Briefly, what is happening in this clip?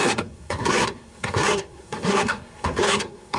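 A fine hand file stroking across the steel teeth of a Japanese ryoba pull saw held in a wooden saw vise, sharpening the teeth one by one.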